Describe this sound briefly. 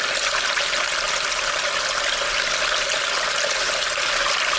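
Small brook flowing: steady running water with fine trickling.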